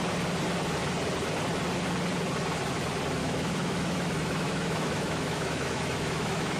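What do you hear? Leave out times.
28-inch plastic scrap grinder running and chopping plastic scrap: a loud, unbroken, dense grinding noise over a steady low hum.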